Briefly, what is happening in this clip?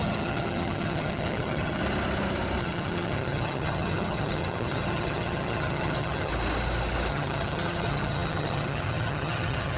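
JCB 214S backhoe loader's diesel engine running steadily while the loader and backhoe hydraulics are worked.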